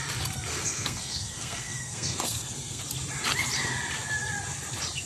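Footsteps on dirt and gravel with faint distant bird calls, one longer call drawn out a little past the middle.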